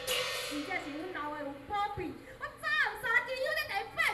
Beitou, Taipei - Taiwanese Opera
Taiwanese Opera, Zoom H4n + Soundman OKM II